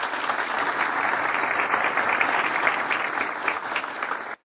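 Audience applauding, a dense patter of many hands clapping that cuts off abruptly near the end.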